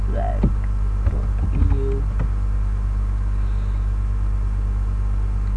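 Steady low electrical hum, the mains hum picked up on a computer recording, with a few faint clicks in the first two seconds or so.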